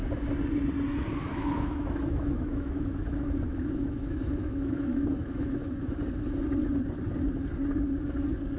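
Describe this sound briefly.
Steady rumble of wind and road noise while riding a bicycle, with a constant low hum underneath.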